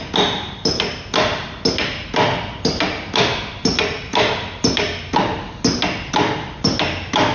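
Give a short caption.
Slide gates of an IMA Swiftpack tablet counter snapping across one after another in a slide-sequence test.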